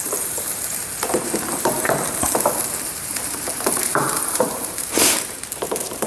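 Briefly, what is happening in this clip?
Stainless steel ladle stirring and scooping dosa batter in a glass bowl.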